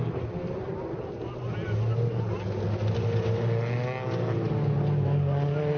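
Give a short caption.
Several race cars' engines revving hard on a gravel track, their pitch climbing and dropping with throttle and gear changes as they race.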